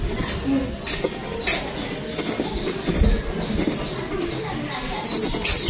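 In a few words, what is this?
bird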